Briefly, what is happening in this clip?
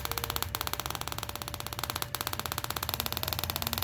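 KTM 1190 Adventure pencil ignition coil firing on a test bench, its spark plug snapping in a fast, even crackle of sparks with a faint steady whine underneath.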